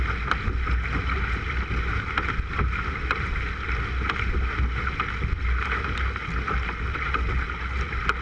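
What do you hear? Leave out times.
K1 sprint kayak paddled hard: paddle blades splash into the water on both sides over a steady rush of wind and water on a bow-mounted microphone.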